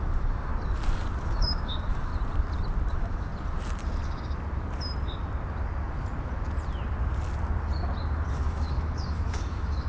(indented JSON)
{
  "title": "drava areas, melje - intimate squeakers",
  "date": "2015-03-29 13:10:00",
  "latitude": "46.55",
  "longitude": "15.69",
  "timezone": "Europe/Ljubljana"
}